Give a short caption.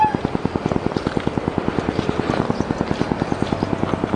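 Honda Vario 150 single-cylinder scooter engine idling through an F2Racing CL.LONG full-system stainless exhaust with no dB killer, a steady, fast, even putter with a soft, mellow note.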